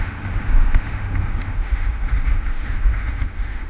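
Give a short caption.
Wind buffeting a helmet camera's microphone over the rumble of a downhill mountain bike's tyres on a dry, rough dirt trail at speed, with occasional knocks over bumps.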